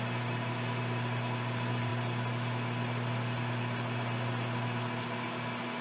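Metal lathe running at a steady speed with its four-jaw chuck spinning, a steady hum with a clear low tone, while the tool turns a light chamfer on the end of a rifle barrel.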